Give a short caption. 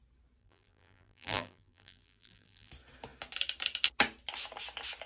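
Close-up skincare handling sounds: clicks and taps of product containers, with rubbing and patting of hands on skin, in short irregular bursts.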